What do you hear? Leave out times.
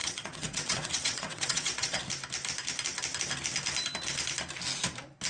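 A 1927 Corona No. 4 portable typewriter being typed quickly: rapid runs of key and type-bar strikes with short pauses between bursts.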